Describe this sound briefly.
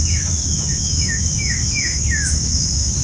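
A steady, evenly pulsing high insect trill, with runs of short, downward-sliding chirps from small birds over it and a low rumble underneath.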